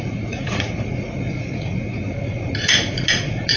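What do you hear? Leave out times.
Metal spoon clinking and scraping against a plate as rice is scooped up, in irregular sharp taps.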